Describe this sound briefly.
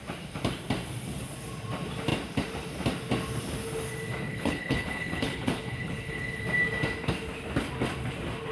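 Kintetsu limited-express train running past the platform: its wheels clack unevenly over rail joints and points.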